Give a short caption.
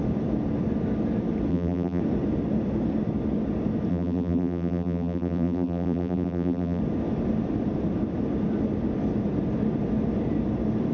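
Airbus A320 cabin noise on final approach, heard from inside the cabin beside the wing: the steady rush of engines and airflow, with a low steady hum and a faint higher tone running through it.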